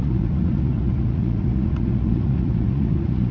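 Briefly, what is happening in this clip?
Steady low rumble of engine and airflow noise inside the cabin of a Boeing 777-300ER jet airliner, unchanging in pitch and level.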